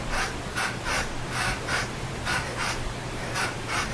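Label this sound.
breathing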